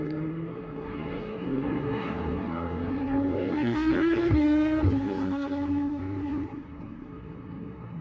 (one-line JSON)
{"title": "Donington Park Circuit, Derby, United Kingdom - British Motorcycle Grand Prix 2004 ... free practice ...", "date": "2004-07-23 10:20:00", "description": "British Motorcycle Grand Prix 2004 ... free practice ... part two ... one point stereo mic to mini disk ...", "latitude": "52.83", "longitude": "-1.38", "altitude": "94", "timezone": "Europe/London"}